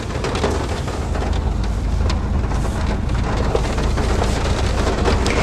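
Steady background noise, a low rumble with a faint hiss and a few soft ticks.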